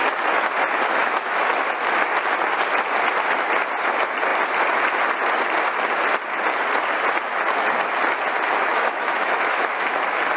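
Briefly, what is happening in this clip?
Many people applauding, a dense, steady clapping that does not let up.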